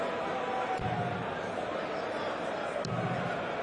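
Darts striking a bristle dartboard: two sharp thuds about two seconds apart, over a steady arena crowd murmur.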